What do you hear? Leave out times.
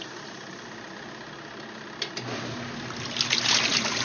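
Zeny twin-tub portable washer's wash tub agitating a load.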